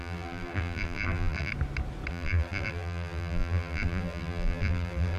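A series of irregular, sharp, light clicks and clinks, about fifteen in all, bunched together through the middle.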